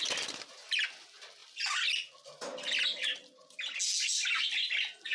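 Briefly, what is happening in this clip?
Budgerigars chirping and chattering in short, high bursts with pauses between.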